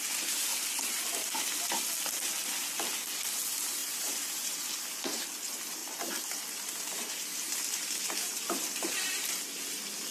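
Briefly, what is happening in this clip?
Sliced bamboo shoots sizzling as they stir-fry in a frying pan, with a steady hiss and frequent short clicks and scrapes as a spatula stirs and tosses them against the pan.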